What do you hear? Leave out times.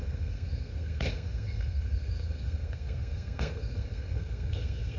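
A machete chopping and splitting bamboo sticks.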